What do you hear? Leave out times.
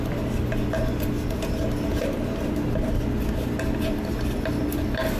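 Small metallic clicks and clinks of a screw being driven to fasten a handle onto a metal milk pot.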